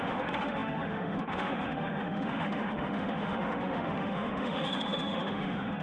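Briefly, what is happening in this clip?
Loud, steady crowd din in a basketball hall.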